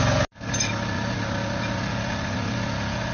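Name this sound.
hammer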